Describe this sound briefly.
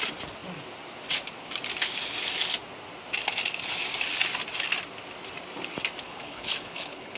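Pizza peel scraping and sliding across the brick floor of a wood-fired oven as a pizza is turned, in two longer scrapes, over the crackle of the wood fire burning beside it.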